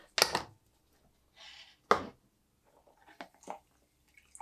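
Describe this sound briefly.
Handling of a nickel electroplating tank: metal alligator clips and wires clicking and knocking against the plastic tub and copper bar.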